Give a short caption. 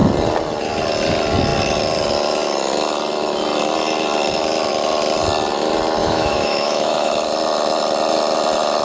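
Gas chainsaw running steadily.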